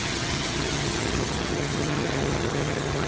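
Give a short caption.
Tunnel car wash working on a car: running water and equipment noise with a steady machine hum.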